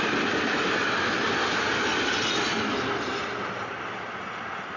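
Container freight train's wagons rolling past on the rails, the steady wheel-on-rail noise dying away as the end of the train passes.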